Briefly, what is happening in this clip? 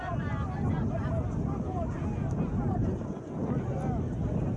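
Several people's voices talking and shouting over one another, with wind rumbling on the microphone.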